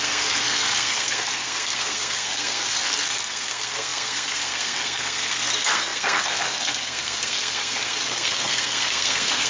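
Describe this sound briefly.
Green vegetable strips and sliced onion frying in bacon grease in a cast-iron skillet, making a steady sizzle.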